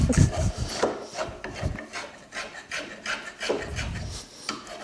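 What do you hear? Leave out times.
A metal spokeshave being pushed in quick, repeated strokes along a wooden spoon handle, its blade scraping off curls of wood in short, uneven pulls.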